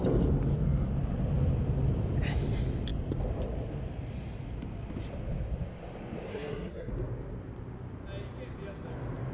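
Steady low rumble of road traffic on the bridge mixed with wind noise on the camera microphone, with a few sharp knocks from fishing gear being handled on the concrete.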